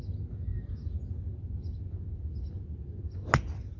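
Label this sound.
golf shot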